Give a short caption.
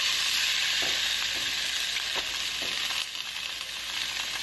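Steak and a marinated halibut fillet sizzling as they fry in hot oiled pans.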